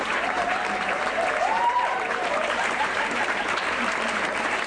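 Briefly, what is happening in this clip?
Audience applauding steadily throughout.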